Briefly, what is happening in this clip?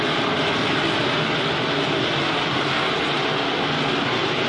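Several IMCA Modified dirt-track race cars' V8 engines running hard together on the track, one dense steady engine noise.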